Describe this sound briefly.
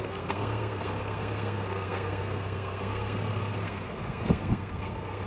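Mitsubishi Shogun 4x4 crawling slowly over a rocky trail: its engine runs with a steady hum, with scattered clicks and crunches of stones under the tyres.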